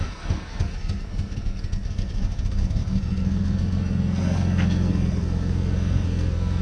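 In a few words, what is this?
car engine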